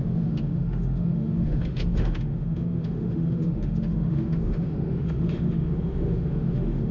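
Diesel engine of a heavy farm vehicle running steadily, heard from inside its cab as a continuous low drone. A few light clicks or rattles come through, a cluster about one and a half seconds in and another near the end.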